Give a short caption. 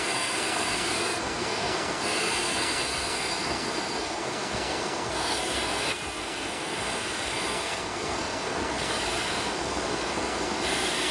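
Breath blown by mouth into the valve of a self-inflating sleeping pad to top it up until it is taut: about five long, hissing blows with short pauses between them, over a steady rushing noise.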